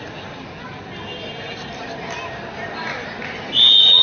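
Spectators chattering around the court, then near the end a referee's whistle gives one loud, short, shrill blast as the raider is tackled, signalling the end of the raid.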